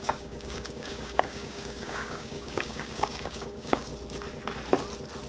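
Wooden spoon stirring and mashing soft potato filling in a mixing bowl, knocking against the bowl about six times at irregular intervals.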